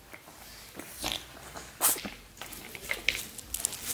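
Shih Tzu puppy chewing and mouthing a plastic chew toy, with irregular small clicks and scuffs, the loudest about two seconds in.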